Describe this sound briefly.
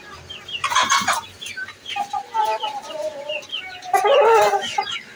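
Chickens clucking in several separate calls.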